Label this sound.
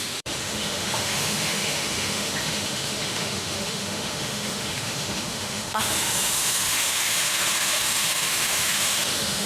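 frying fish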